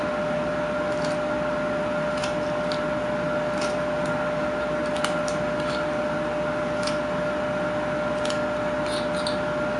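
Carving knife slicing chips from a wooden figure blank: scattered short, crisp snicks, about ten spread irregularly, over a steady background hum.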